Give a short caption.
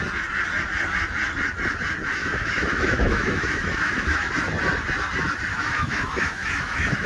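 A flock of penned domestic waterfowl calling and honking non-stop, many birds at once, clamouring for the rice feed being put out.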